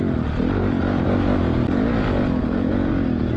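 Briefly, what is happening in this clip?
Honda CRF450 single-cylinder four-stroke dirt bike engine riding a trail, its revs rising and falling with the throttle, with wind rushing over the microphone.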